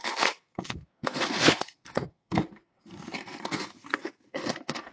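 Hands pulling trading card packs out of a cardboard Allen & Ginter hobby box and setting them down in stacks: an irregular run of short rustles, scrapes and light knocks of cardboard and pack wrappers, with brief pauses between handfuls.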